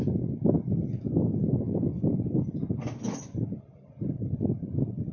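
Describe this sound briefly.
Handling and rummaging noises as food packages are shifted about and stowed in a freezer: uneven dull knocks and bumps, with a few short plastic rustles.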